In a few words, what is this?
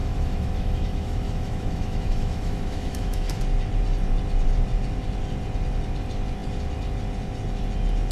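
hum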